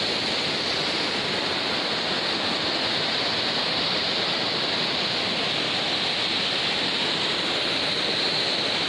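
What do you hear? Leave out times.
Rocky river rapids rushing over boulders: a steady, unbroken noise of fast water.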